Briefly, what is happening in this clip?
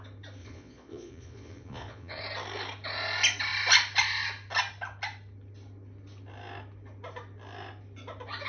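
A parrot calling in two loud bouts of rapid, repeated squawks.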